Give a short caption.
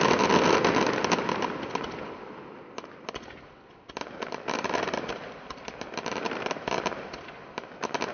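A daytime fireworks barrage of rapid, crackling explosions.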